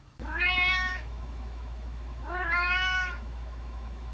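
A cat meowing twice, each meow under a second long and about two seconds apart, over a steady low hum.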